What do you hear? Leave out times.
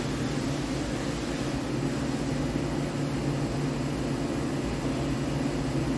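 Hankook CNC lathe cutting the bore of a ductile iron roll: a steady machining tone with a clear pitched whine over the machine's running noise.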